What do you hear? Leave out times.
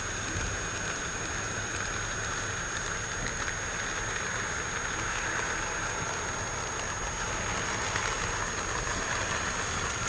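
N-gauge Wamu 80000 boxcars rolling past on model track, their small wheels making a steady, fine clatter over the rail joints: the distinctive joint sound of these wagons.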